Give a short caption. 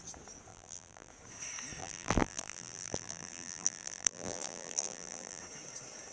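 A propane camp-stove burner being lit with a long-nosed lighter. Clicks and knocks of handling come first.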